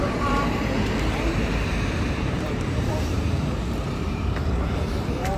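Steady rumble of street traffic noise, with indistinct voices talking just after the start and again near the end.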